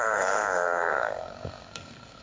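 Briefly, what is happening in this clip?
Two farts with a wavering, buzzy pitch.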